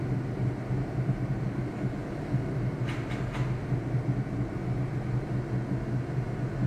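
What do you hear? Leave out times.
DMG DMU60 monoBlock five-axis machining centre milling a metal part: a steady drone of the spindle and cutting, with a low hum underneath.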